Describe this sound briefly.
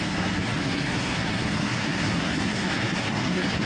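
Steady engine drone from a yellow rail maintenance vehicle standing by the track, running at an even level.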